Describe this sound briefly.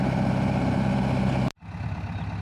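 Diesel engines of a farm tractor and a backhoe loader running steadily with a deep hum.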